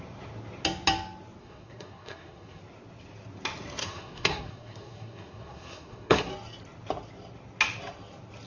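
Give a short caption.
A slotted spatula knocking and scraping against a nonstick cooking pot as rice and meat are spread, with a steel pot clinking on the rim while curried mutton is poured in. Scattered single knocks.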